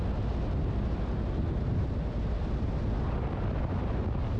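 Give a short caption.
Steady wind rush buffeting the microphone of a motorcycle at road speed, with the bike's running and tyre noise underneath.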